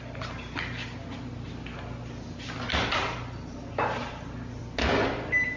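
Built-in microwave oven being loaded: a few light clicks and knocks, the door clicking open about three seconds in, then the door shut with a loud bang about five seconds in, followed by one short keypad beep near the end.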